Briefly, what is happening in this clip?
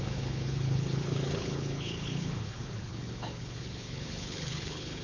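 A motor vehicle's engine passing on a nearby road.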